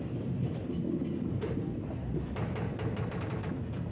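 Indian Railways passenger train running on the track, heard from aboard the moving coaches: a steady wheel-on-rail rumble, with a run of sharp clacks from the wheels crossing rail joints between about one and a half and three seconds in.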